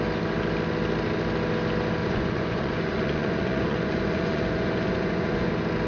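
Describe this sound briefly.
Engine of heavy farm or earthmoving machinery running steadily at a constant speed, an unchanging hum over a low rumble.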